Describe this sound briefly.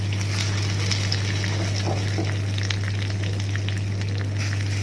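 Taro-leaf parcels filled with gram-flour paste sizzling in hot oil in a kadai.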